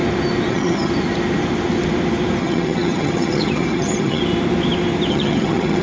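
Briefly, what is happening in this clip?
Class 345 electric multiple unit standing with a steady electrical hum.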